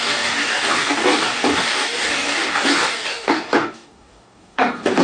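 Cordless drill with a paddle mixer whirring as it churns damp groundbait in a plastic bucket to aerate it, stopping about three seconds in. A few sharp knocks and clatters follow near the end.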